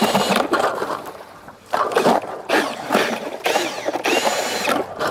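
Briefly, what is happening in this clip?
Cordless drill spinning an ice auger in the hole.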